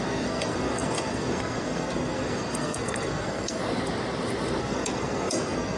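A few light, sharp metal clinks as a gloved hand works the A/C compressor clutch plate, the loudest about five seconds in, over a steady background hum.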